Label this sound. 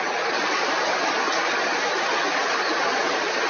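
water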